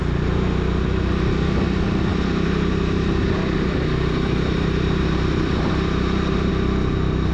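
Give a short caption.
Bajaj Dominar motorcycle engine running steadily at an even pitch, with a steady rushing noise over it.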